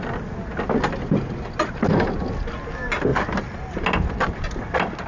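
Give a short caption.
Footsteps on a metal airliner boarding stair.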